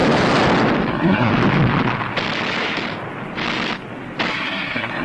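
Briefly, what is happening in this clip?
Film battle gunfire.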